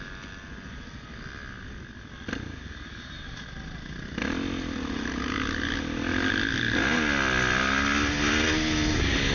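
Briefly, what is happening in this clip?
Motorcycle engine heard from the rider's seat, revving up and easing off as the bike rides along, its pitch rising and falling in two spells with a quieter stretch mid-way.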